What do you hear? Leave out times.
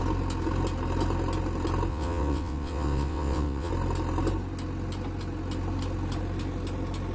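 JCB 3DX backhoe loader's four-cylinder diesel engine running steadily under working load, with a few sharp knocks as the backhoe bucket digs and dumps soil.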